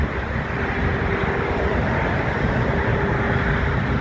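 Distant jet airliner engines at an airport: a steady rush with a faint held hum that fades out and comes back.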